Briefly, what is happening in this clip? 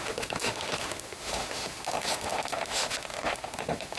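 Crinkling and rustling of a cardboard toy box and its packaging as it is handled and pried open at the taped flap.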